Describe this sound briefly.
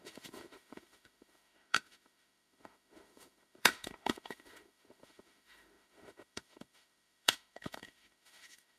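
Hatchet splitting firewood on a chopping block.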